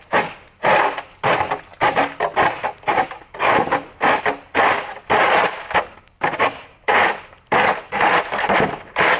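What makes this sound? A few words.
snow shovel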